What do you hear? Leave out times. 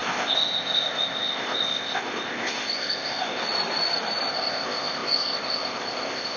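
MBTA commuter rail train of bilevel coaches rolling past.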